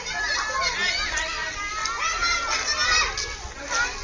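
Voices of a group of children and adults, several talking and calling out at once in an overlapping babble.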